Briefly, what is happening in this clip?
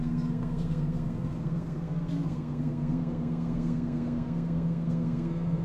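Low, continuous rumble and hum heard while walking through a supermarket.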